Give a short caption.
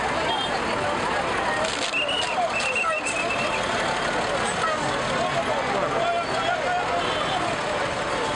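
Busy roadside street: many people talking over one another, with passing traffic and a few short horn toots.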